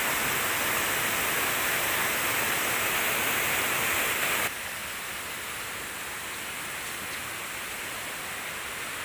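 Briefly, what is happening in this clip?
Steady rush of water from a waterfall and its rocky stream.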